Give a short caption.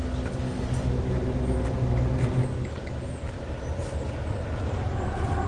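A low, steady rumble with faint held tones above it and a few faint ticks.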